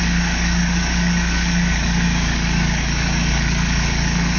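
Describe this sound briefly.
Large band sawmill running as it cuts a spruce log: a steady mechanical drone with a strong hum.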